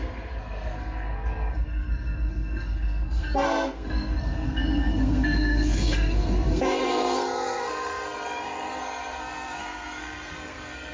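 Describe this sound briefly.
Union Pacific SD70AH diesel locomotive's chime horn sounding the grade-crossing signal, long, long, short, long.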